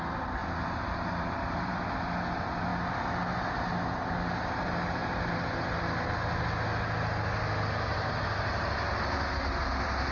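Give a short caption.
Road traffic, with the low hum of heavy truck engines, rising and easing off as a truck drives past.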